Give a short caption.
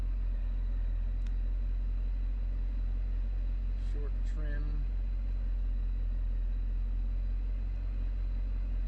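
Third-gen Camaro Z28's tuned-port-injected V8 idling steadily.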